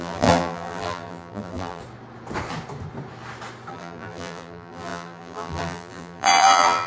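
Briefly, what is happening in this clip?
Kitchenware being handled around a cupboard.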